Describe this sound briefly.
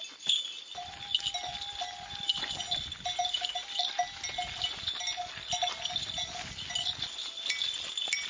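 Goat bells worn by walkers clank irregularly with each step, over a steady high-pitched drone.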